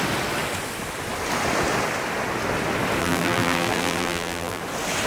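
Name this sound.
ocean waves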